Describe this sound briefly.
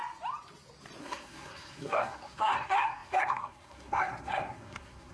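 Dachshunds barking: about ten short, sharp barks in quick runs of two or three, with brief pauses between the runs.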